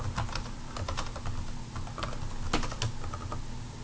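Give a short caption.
Typing on a computer keyboard.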